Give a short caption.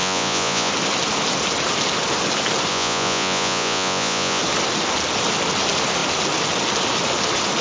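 Steady rainfall: an even, unbroken hiss of rain with no changes or breaks.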